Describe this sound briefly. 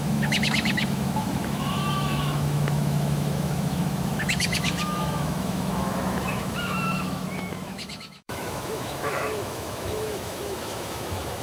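Birds calling, with short arched chirps and a couple of quick rattling calls, over a steady low hum.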